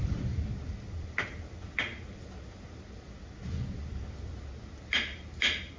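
Water pump assembly from a Honda VF750F struck with a mallet to try to knock it apart: four sharp knocks in two pairs, each pair about half a second apart, the second pair louder. Softer handling bumps come between the pairs.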